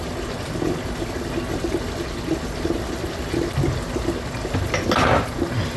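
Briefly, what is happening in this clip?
Wooden spatula stirring a thick, wet stew in a stainless steel pot.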